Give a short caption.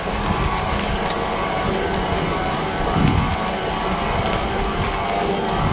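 Mountain bike rolling fast downhill on asphalt, the bike making a steady droning hum.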